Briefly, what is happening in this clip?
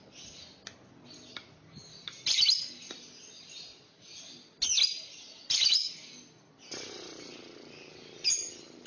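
Lovebird calling in short, sharp, shrill chirps.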